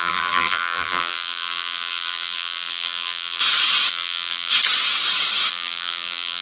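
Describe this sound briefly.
Jet boat running through river rapids: a steady rush of engine, churning water and wind.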